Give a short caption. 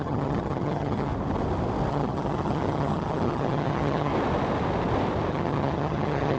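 Steady rush of air over a glider's canopy in flight, heard inside the cockpit, with no engine.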